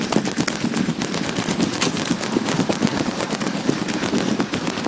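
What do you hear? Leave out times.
Footsteps on a dirt-and-gravel footpath: a dense run of small, irregular clicks and crunches.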